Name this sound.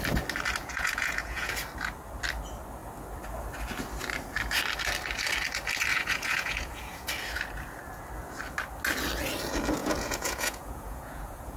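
kindling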